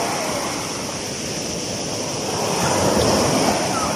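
Small surf breaking and washing up the shore, swelling and easing.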